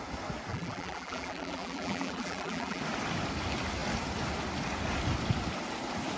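Wind buffeting the microphone in uneven gusts over small lake waves washing against a rocky shore.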